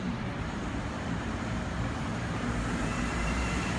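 Steady city road-traffic noise with a low rumble, which grows slightly louder near the end.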